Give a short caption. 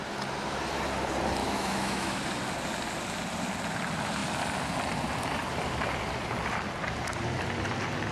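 Road traffic: cars passing on the street, a steady noise with low rumbles that swell and fade as vehicles go by.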